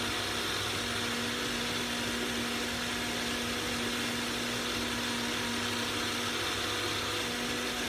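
Ninja blender running steadily at full speed, blending frozen berries into a smoothie, then switched off near the end with the motor winding down.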